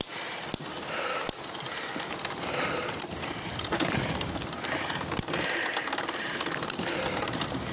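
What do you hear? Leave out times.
Genesis 26-inch bicycle being ridden: a steady rolling noise broken by sharp, irregular clicks and rattles, about eight of them.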